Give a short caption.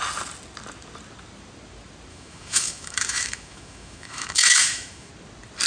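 Small plastic toys and containers being handled: scattered rustles and scrapes, and several sharp clicks.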